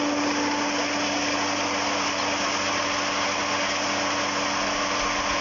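Toom garden pump (domestic waterworks) running steadily with its valve open and water flowing: an electric motor hum under an even rushing hiss.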